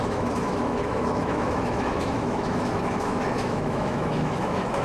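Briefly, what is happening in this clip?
Pumped water drumming on corrugated metal roof sheets and wooden battens: a dense, steady patter of countless drops, like heavy rain on a tin roof.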